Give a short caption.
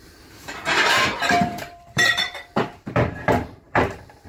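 Hurried kitchen clatter of dishes, bowls and utensils being grabbed and set down: a rapid, irregular run of knocks and clinks, a few ringing briefly.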